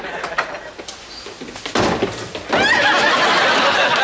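A door thumping shut about two seconds in, followed by a loud stretch of many voices.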